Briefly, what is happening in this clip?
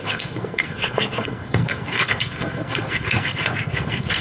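Hand tools working a wooden crossbow part: irregular scraping and rubbing strokes, broken by many sharp clicks and knocks.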